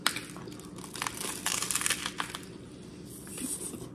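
Close-up crunching and crackling of bites into a chicken Caesar salad sandwich on crisp toasted bread, a run of short crackles that are thickest in the middle.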